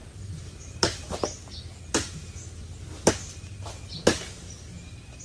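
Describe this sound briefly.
Machete chopping into cut branches.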